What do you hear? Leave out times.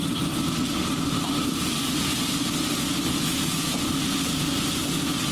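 A steady, unbroken mechanical drone with a strong low hum, without change or separate events.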